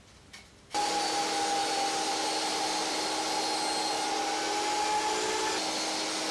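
Table saw running, coming in abruptly after about a second of near quiet, with a steady whine as a push stick feeds a sheet of plywood through the blade in a rip cut. The tone shifts slightly near the end as the cut finishes.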